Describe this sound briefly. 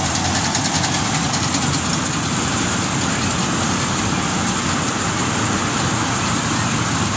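Compact tracked rice combine harvester running steadily while cutting and threshing rice in the field: a loud, constant mechanical noise of engine and threshing works that does not change.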